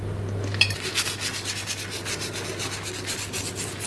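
Dried rosemary rubbed between fingertips and sprinkled over oiled dough: a faint, quick, dry rustling that starts about a second in.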